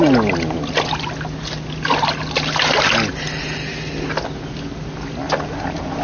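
Water splashing as a hooked fish thrashes at the surface and is scooped up in a landing net, with the loudest splashes about two to three seconds in and a sharp click near the end. A steady low hum runs underneath.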